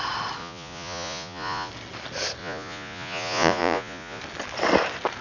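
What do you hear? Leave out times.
Instant ramen noodles being slurped and chewed from chopsticks.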